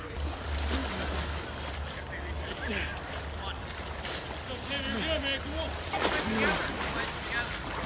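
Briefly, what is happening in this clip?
Muddy water sloshing as a soldier crawls through a flooded trench, over a steady low rumble of wind on the microphone, with scattered distant shouts of encouragement.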